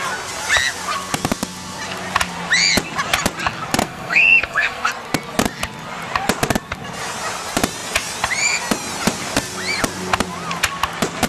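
Aerial fireworks shells bursting in quick succession, a dense run of sharp bangs and crackles. Several short high-pitched calls that rise and fall sound over them.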